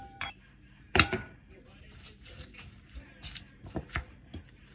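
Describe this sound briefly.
A spoon knocking against a ceramic bowl: a quick run of five or six clinks.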